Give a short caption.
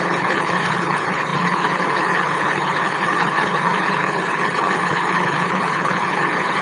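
Vertical milling machine running steadily.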